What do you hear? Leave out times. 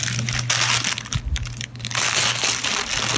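Husky puppy mouthing and chewing a large plush toy: continual rustling and crinkling of fabric and bedding with many small clicks.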